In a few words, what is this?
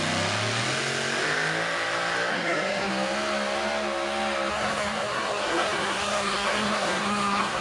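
truck engine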